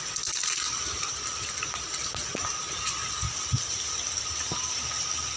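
Dry grass and twigs crackling and snapping underfoot in scattered, uneven footsteps, the sharpest snap about two seconds in. A faint, steady high-pitched drone runs underneath.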